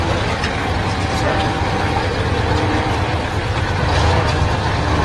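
Ural six-wheel-drive crane truck's engine running under load as it pushes through deep mud, a steady low drone that swells slightly over the last second or two, with one brief tick about half a second in.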